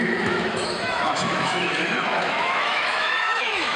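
Basketball being dribbled on a hardwood gym floor, with sneakers squeaking and players' and spectators' voices in the hall.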